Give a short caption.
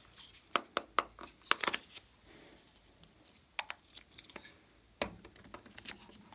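Sticky glossy slime being handled by hand.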